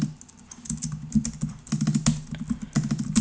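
Typing on a computer keyboard: quick runs of keystrokes with a short pause about half a second in.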